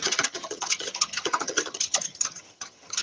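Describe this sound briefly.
Typing on a computer keyboard.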